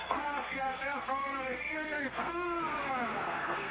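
A man's fast Spanish radio football commentary running without a break, over a faint steady low hum from the old recording.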